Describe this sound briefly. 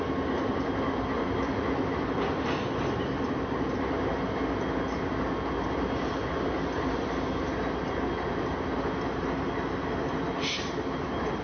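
Ferromex diesel-electric locomotives rolling past close by: a steady engine drone over wheel-on-rail rumble, with a thin high wheel squeal and a few short clanks.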